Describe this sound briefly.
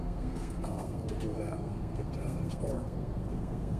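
Car driving, its steady engine and road rumble heard from inside the cabin.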